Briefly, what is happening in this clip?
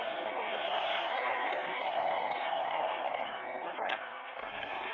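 Ice hockey skating heard on a skater's helmet-mounted camera: a steady, loud scraping hiss of skate blades on ice.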